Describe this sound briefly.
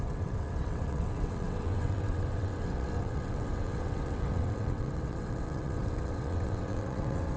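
Gemilai CRM 3018 espresso machine's vibratory pump running while it pulls a double espresso shot.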